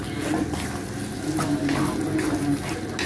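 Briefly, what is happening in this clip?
Wooden spatula stirring and mashing thick semolina upma in a frying pan, with irregular scrapes and taps against the pan, over a soft sizzle from the cooking food.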